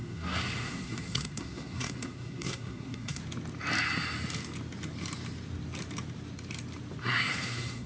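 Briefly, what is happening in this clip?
Hand wrench tightening the bolt at the bottom of the air box on a Honda Rancher ATV: scattered metal clicks and clinks.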